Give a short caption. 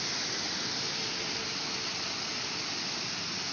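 Water pouring over a low masonry weir and running across rocks below: a steady, loud rushing splash.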